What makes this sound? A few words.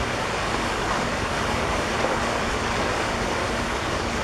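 ambient noise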